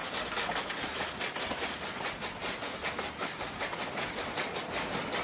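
Denver & Rio Grande Western narrow-gauge K-27 Mikado steam locomotive No. 464 moving slowly while switching. It makes a fast, even beat of exhaust and running-gear noise, several strokes a second, over a steady steam hiss.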